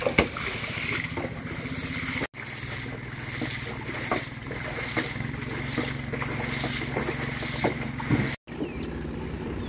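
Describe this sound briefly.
Outboard motor of a small passing boat running with a steady low drone. After a cut, water splashes and sloshes as a half-flooded wooden canoe is bailed out with a scoop. The clip ends on a steady rushing noise.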